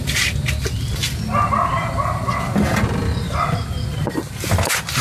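A plastic tube being worked into the transmission filler hole, with a few sharp clicks and knocks near the end over a low steady hum. A dog barks in the background.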